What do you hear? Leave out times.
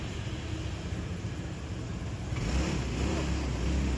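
Street sound dominated by a car engine running close by.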